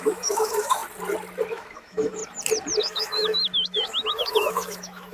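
Close-miked chewing and mouth sounds of a person eating raw leafy greens (lalapan), irregular and a couple of times a second. A bird sings a rapid run of chirping notes from about one and a half seconds in until about four and a half seconds in.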